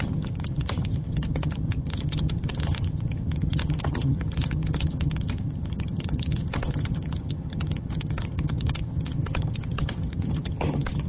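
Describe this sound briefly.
A fire crackling, with irregular pops and snaps over a low steady rumble.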